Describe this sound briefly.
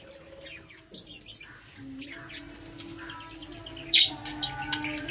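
A flock of budgerigars chirping and chattering in many short, high squeaks.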